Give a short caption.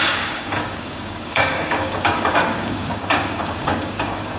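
Kitchen utensils clinking and scraping against a frying pan and bowls while a sauce is stirred.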